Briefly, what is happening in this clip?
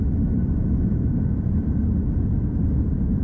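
Steady, loud low rumble of a vehicle in motion, with a faint whine that rises slowly in pitch throughout.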